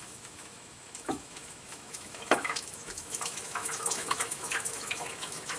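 Engine coolant trickling and dripping into a drain pan as the timing cover and water pump come loose from the engine. A couple of light metal clicks come early, and the dribbling grows busier over the last few seconds.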